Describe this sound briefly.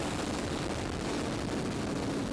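BMW HP4 inline-four engine running steadily at speed under a heavy rush of wind.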